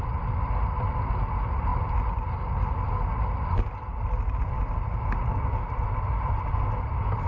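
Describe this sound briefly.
Wind and road rumble on a bicycle-mounted action camera's microphone during a ride, with a steady mid-pitched hum.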